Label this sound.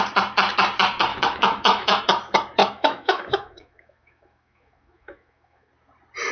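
laughter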